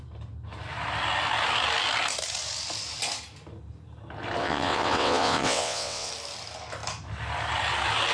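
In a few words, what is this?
toy car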